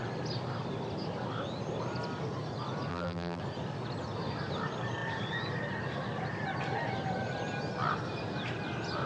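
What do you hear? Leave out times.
Forest ambience: many birds chirping and calling, some calls held briefly, over a steady background hiss.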